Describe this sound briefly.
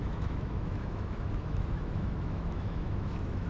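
Boat motor running steadily under way, a low even hum.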